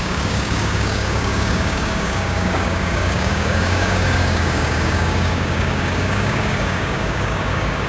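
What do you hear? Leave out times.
A motor vehicle's engine running steadily under a constant rush of road and wind noise, as when riding in a vehicle along a dirt track.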